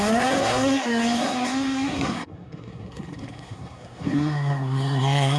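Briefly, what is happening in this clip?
Rally cars at full throttle on a tarmac stage, engines revving hard, the note climbing and dropping back through gear changes.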